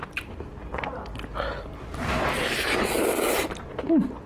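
Close-miked eating sounds from a man eating rice and octopus curry by hand: scattered lip smacks and chewing clicks, a loud rushing, breath-like sound lasting over a second about two seconds in, and a short vocal grunt falling in pitch near the end.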